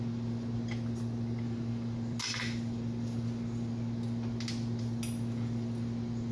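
Light clicks of metal hand tools against the engine, with one sharper metallic click about two seconds in, over a steady low electrical or fan hum.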